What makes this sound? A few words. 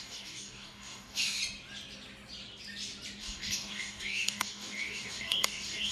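macaque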